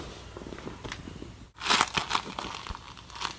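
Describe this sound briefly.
Thin vinyl of a deflated inflatable swim ring crinkling and crackling as it is pressed flat and folded.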